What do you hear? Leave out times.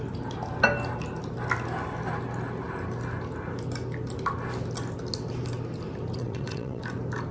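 Wire whisk clinking and ticking against a glass mixing bowl while milk is poured in from a glass measuring cup and whisked into a thick soup base.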